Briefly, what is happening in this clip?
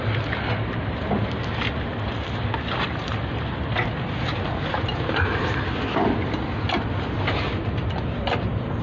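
Irregular metal clanks and knocks from work under a truck, with a bottle jack set under the leaf springs to change a flat tyre on the loaded truck, over a steady low hum.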